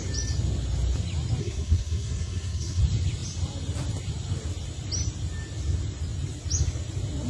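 Wind rumbling on the microphone, with faint short high chirps every second or two; near the end a single bleat, typical of a goat, rising and falling in pitch.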